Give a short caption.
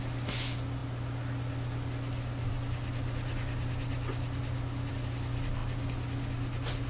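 Watercolour pencil scratching and rubbing faintly on paper as lily petals are shaded, with a few brief louder strokes. A steady low hum runs underneath.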